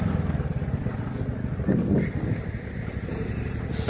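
Motorcycle engine running at low speed while riding slowly over rough grass: a steady low drone that eases off a little in the second half.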